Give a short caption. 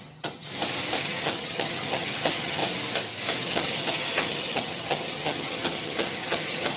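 Small hammer tapping a tap-down punch against a dented car body panel during paintless dent repair.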